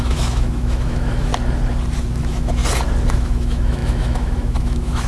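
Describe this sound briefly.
Gloved hands handling a tie on a coil of heavy rubber-jacketed 4/0 feeder cable: scattered rustles and light clicks, over a steady low hum.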